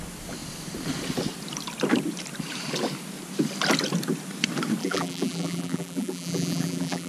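Small splashes and water lapping beside a plastic Hobie fishing kayak, with scattered light knocks and taps on the hull, as a small shark is lowered back into the water.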